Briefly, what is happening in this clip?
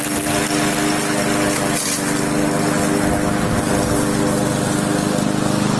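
Walk-behind lawn mower's Chinese-made 123cc single-cylinder engine catching on the pull start with the choke on, revving up and settling into a steady run.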